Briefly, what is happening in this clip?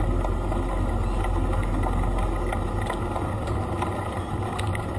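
Wind buffeting the microphone of a camera riding on a moving bicycle, over the hum of tyres on tarmac, with scattered clicks and knocks from the bike.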